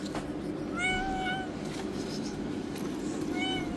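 Tabby cat meowing twice to ask for food: a longer meow about a second in and a shorter one near the end, over a steady low background rumble.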